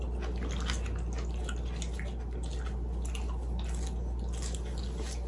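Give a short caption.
People eating close to the microphone: chewing, with scattered small clicks and taps of chopsticks against bowls, over a steady low hum.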